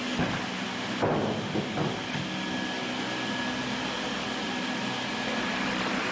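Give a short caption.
Steady whir of running workshop machinery, with a few short knocks and clanks scattered through.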